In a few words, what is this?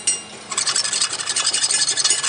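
metal abrasion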